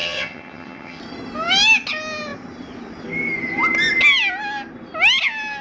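Rose-ringed (Indian ringneck) parakeet giving meow-like calls that mimic a cat: several short, high-pitched rising-and-falling calls about a second or two apart, with a held whistle-like note about three and a half seconds in.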